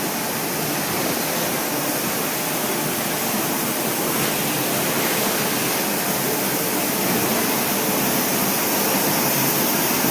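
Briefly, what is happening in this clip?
PLGR-150 EPS foam granulator running with a steady, loud rushing noise.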